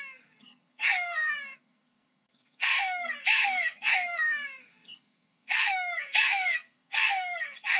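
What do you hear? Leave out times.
Jackal yelping.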